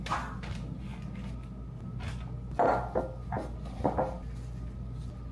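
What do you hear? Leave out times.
Scattered handling noises of gloved hands working raw meatball mixture: scooping from a glass bowl and setting meatballs down on a parchment-lined baking sheet. There are several short knocks and clicks.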